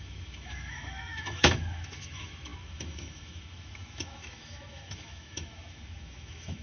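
Small clicks and knocks of hand tools working on a van's gear shift linkage, with one loud sharp knock about one and a half seconds in, over a steady low hum.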